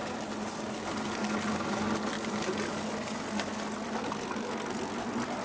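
Motorized sugarcane roller press running steadily while it crushes cane stalks, a constant machine hum with scattered small crackles.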